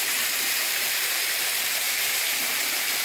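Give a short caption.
Steady, even rush of falling water from a waterfall.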